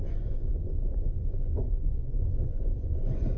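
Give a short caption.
Steady low rumble inside the cab of a Chevy Colorado ZR2 pickup driving slowly on a dirt trail: engine and tyres on dirt.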